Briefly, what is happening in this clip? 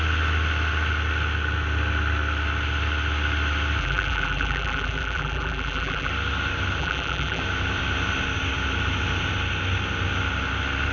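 Light aircraft's engine and propeller running steadily in flight.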